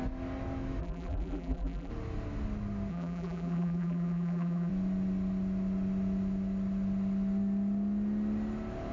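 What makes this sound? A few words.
car engine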